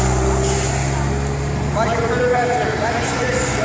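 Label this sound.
car engine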